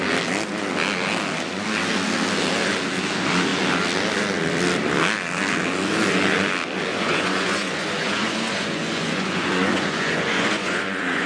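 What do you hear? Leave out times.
Motocross bikes racing on the track: several dirt-bike engines revving up and down, overlapping, their pitch rising and falling continually.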